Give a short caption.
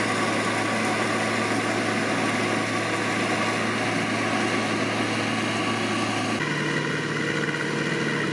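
Ursus farm tractor diesel engine idling steadily.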